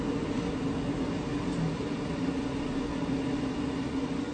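A steady machine hum with a few constant tones.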